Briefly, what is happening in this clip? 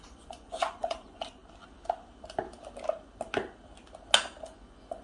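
A baby handling and shaking a plastic snack cup with a lid: scattered light plastic clicks and knocks, about a dozen.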